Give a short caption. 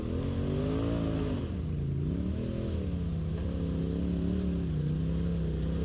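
Side-by-side UTV engine working up a steep rutted dirt climb.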